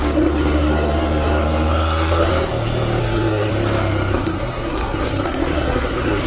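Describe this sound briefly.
Honda TMX 125 single-cylinder four-stroke motorcycle engine running steadily on the move.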